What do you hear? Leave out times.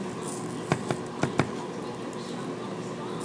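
Red glitter shaken from a small plastic vial over newspaper: a scattering of light clicks and taps.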